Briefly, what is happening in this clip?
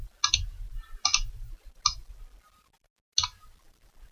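Computer mouse buttons clicking: short, sharp, irregularly spaced clicks, often in quick pairs.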